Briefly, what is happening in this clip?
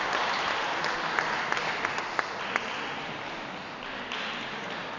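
Audience applauding.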